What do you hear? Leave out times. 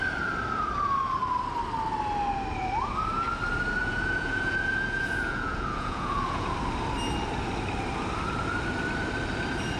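Street traffic rumbles.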